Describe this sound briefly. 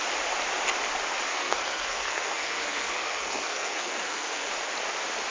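Steady rush of flowing water from a stream, an even hiss with no rhythm.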